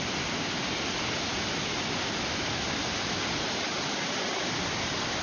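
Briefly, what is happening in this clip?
Whangarei Falls in flood, a large volume of muddy storm water rushing over the rapids and plunging down the falls in a loud, steady, unbroken rush.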